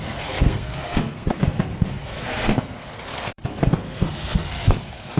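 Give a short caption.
Aerial fireworks display: rockets launching and shells bursting overhead in a rapid, irregular string of bangs and crackles.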